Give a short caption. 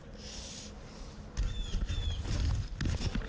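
A wading angler's handling noise.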